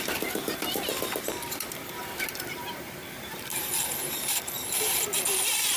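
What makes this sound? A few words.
cordless drill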